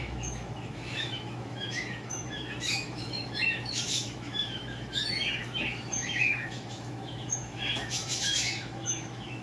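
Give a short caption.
Puppy whimpering and squeaking.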